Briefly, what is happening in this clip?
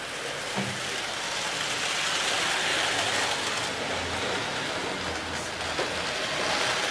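Tinplate toy train and its tin coaches running on tinplate track: a steady rattle that grows louder as the train passes close.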